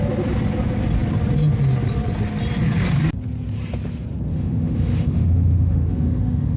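Car engine and traffic noise heard from inside a moving car. About three seconds in, the sound cuts abruptly to a steadier, lower engine-and-road rumble in the car's cabin.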